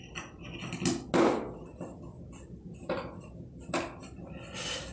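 A handful of sharp clicks and knocks from a screwdriver working at a wall socket's metal faceplate, which is being tightened. The two loudest come close together about a second in, with lighter ones near three and four seconds and a brief soft rustle near the end.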